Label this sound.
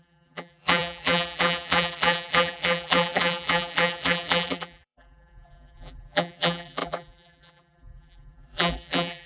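hammer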